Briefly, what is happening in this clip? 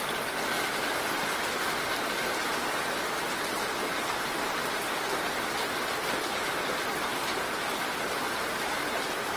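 Moderate rain falling steadily: an even hiss with faint drop ticks here and there.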